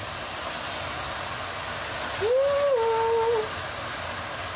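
Liquid aminos sizzling loudly and steadily on sautéing mushrooms in a hot pan. About halfway through, a short hummed note from a voice.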